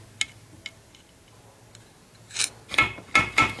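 Metal-on-metal clicks as a steel thrust washer is worked into line inside a Harley-Davidson 4-speed transmission case. A couple of faint ticks come first, then a short scrape and a quick run of sharp metallic clicks near the end. The washer is overhanging the bore and hanging up the shaft.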